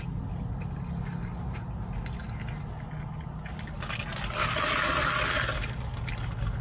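Someone eating fast food: chewing, with small clicks from the food and its paper wrapper, and one louder crackly burst lasting about a second just past the middle. A steady low hum runs underneath.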